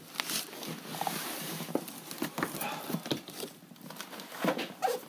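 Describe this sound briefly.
Cardboard boxes being handled and pulled out of a shipping carton: irregular scraping and rustling of cardboard and packing.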